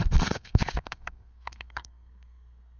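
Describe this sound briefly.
Handling noise from a webcam being grabbed and swung about: loud rubbing and scraping against its microphone in two long stretches, with scattered knocks and clicks between them.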